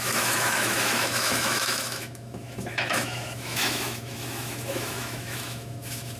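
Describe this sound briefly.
Scattered metal clinks, knocks and scrapes as the oil filter and the oil pan of a 1994 Saab 9000 are worked loose by hand and lowered.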